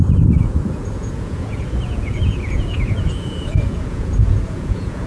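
Small birds calling, with a quick cluster of short chirps near the middle. Several low thumps sound over a steady low rumble of outdoor background noise.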